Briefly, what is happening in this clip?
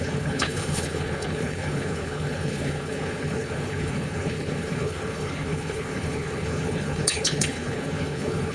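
A metal ladle stirring miso soup in a pot, clinking lightly against the pot a few times.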